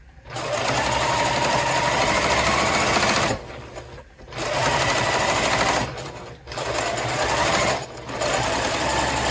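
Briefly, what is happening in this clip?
Straight-stitch sewing machine stitching a narrow rolled hem through a rolled hem foot.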